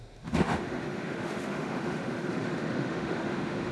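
Homemade tin-can vaporizing fuel burner running, its jet of vaporized fuel burning with a steady hissing rush that starts suddenly about half a second in.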